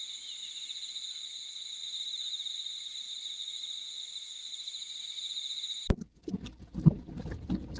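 Cicadas droning at a high, steady pitch that cuts off suddenly about five and a half seconds in. Irregular low knocks and rumble follow, louder than the drone.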